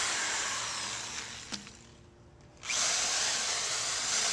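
Corded Craftsman electric drill boring holes through a corrugated plastic downspout extension pipe, in two runs: the first fades out after about two seconds, and the second starts about three seconds in and carries on.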